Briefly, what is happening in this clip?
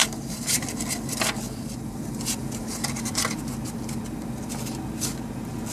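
Steady low mechanical hum, typical of an idling vehicle engine, with a dozen or so sharp clicks scattered through it.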